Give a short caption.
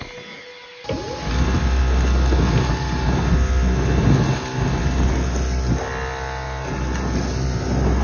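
Vacmaster Joey Compact vacuum running with a steady high whine as its brush nozzle sucks sand and crumbs off pool-table felt, with a few sharp ticks of grit going up the nozzle.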